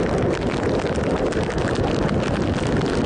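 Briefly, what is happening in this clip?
2007 Triumph Sprint ST 1050's three-cylinder engine running steadily at road speed, largely buried under wind rushing over the microphone.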